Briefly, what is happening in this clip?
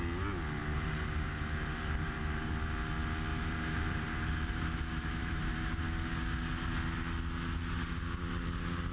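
Bajaj Pulsar 200's single-cylinder four-stroke engine, stock but fitted with an aftermarket exhaust, running hard at racing speed. The note holds nearly steady with three brief breaks, under a rush of wind over the onboard microphone.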